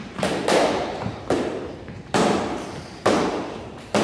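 Practice swords clashing in a choreographed stage-combat fight: a string of sharp clacks about once a second, some in quick pairs, each echoing in a large gym hall.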